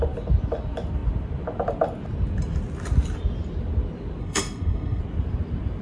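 A long metal spoon clinking lightly against a small glass cup as dipping sauce is stirred, a run of small clinks, then cutlery on a ceramic plate with one sharp clink a little past the middle.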